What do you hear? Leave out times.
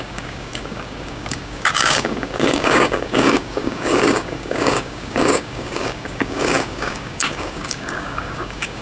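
A person biting into and chewing a crunchy puffed snack.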